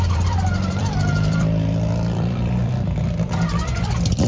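Mazda 767B's four-rotor rotary engine running at a steady idle, with a rev beginning near the end.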